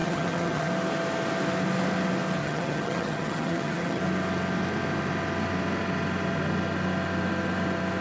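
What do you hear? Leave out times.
Ferry boat's engine running steadily underway, a constant drone with water noise from the moving hull.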